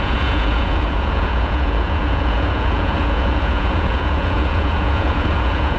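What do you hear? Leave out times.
Motorcycle being ridden at a steady pace, its engine running evenly under a constant rush of riding noise.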